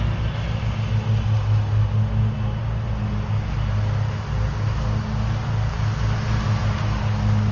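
Lawnmower engine running steadily: a continuous low hum that wavers slightly in level.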